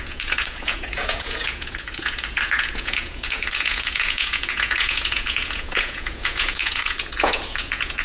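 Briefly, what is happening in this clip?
Mustard seeds popping and crackling in hot oil with a sizzle.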